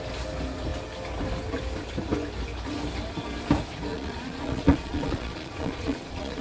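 Water running or pouring in a kitchen, with a few sharp knocks of a bowl or utensil, the loudest about three and a half and four and a half seconds in.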